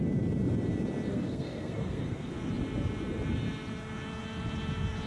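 A 550-size NOTAR model helicopter flying overhead: a steady high engine whine over the rushing of rotor and wind. The whine stands out more clearly from about halfway through.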